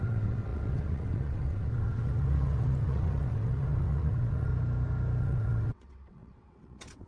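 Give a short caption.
Can-Am Defender side-by-side UTV driving, heard from inside its cab: a steady engine and drivetrain drone with a faint whine.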